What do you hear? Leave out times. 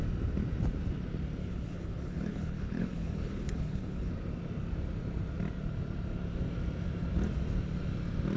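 Yamaha automatic scooter engine running on the move, with heavy wind rush on the helmet microphone.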